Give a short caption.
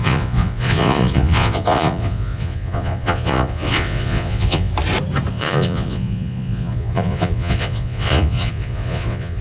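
Irregular clicks, knocks and rattles of PC parts being handled, screwed in and cable connectors plugged into the motherboard.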